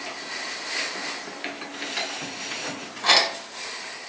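Light metal clinks and scrapes as a steel V-block is nudged into alignment on a machine table, with one louder knock about three seconds in.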